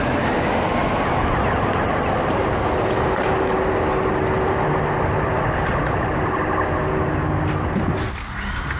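Steady low rumble of vehicle noise with a faint hum, broken by a single sharp click about three and a half seconds in; the rumble drops away near the end.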